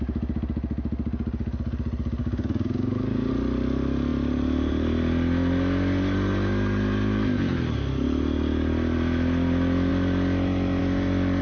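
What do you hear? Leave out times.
Yamaha sport quad's engine running under a rider on a dirt trail.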